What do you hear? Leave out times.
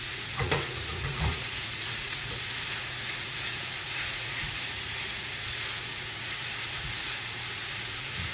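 Grated raw mango frying in hot oil in a pan, sizzling steadily as it is stirred, with a spoon knocking against the pan now and then.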